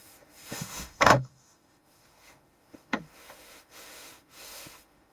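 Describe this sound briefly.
Someone opening a dugout's door and stepping inside.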